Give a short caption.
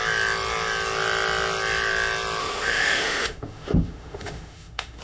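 Cordless dog grooming clipper running steadily as it shaves through matted fur.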